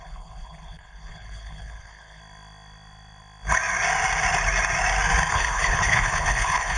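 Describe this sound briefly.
RC car driving fast over grass, heard from a camera mounted on its body: a loud, steady rush of motor, drivetrain and rattle.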